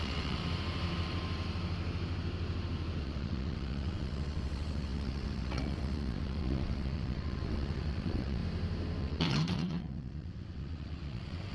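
Hitachi 270LC excavator's diesel engine running steadily with a low hum as the machine works its hydraulics. About nine and a half seconds in, a brief loud rush as the big bucket dumps fill sand into the truck bed.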